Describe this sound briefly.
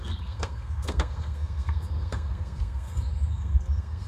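A small hatchback's driver door being opened, with a few sharp clicks and knocks from the handle and door, over a steady low rumble; faint bird chirps.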